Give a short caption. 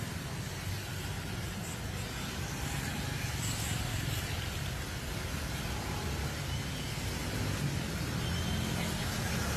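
Steady street traffic noise.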